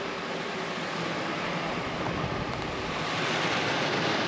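Rooftop air-conditioner heat pump unit, just switched on, running with its fan blowing a steady rush of air through the ceiling vent. It grows louder about three seconds in.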